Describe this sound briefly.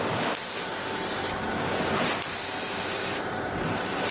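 Pulsair air-mixing probe firing compressed air into a tank of fermenting red wine must.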